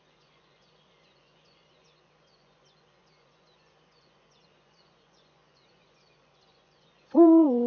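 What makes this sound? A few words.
eagle-owl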